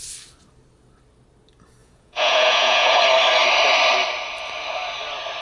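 Icom IC-A20 airband transceiver's speaker: about two seconds in, the squelch opens with a sudden loud rush of static. About two seconds later the static drops to a lower level and keeps on. A brief rustle of paper pages at the start.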